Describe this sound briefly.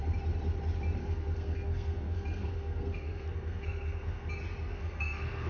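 Guilford Rail System EMD Geep diesel locomotive's engine running with a steady deep hum.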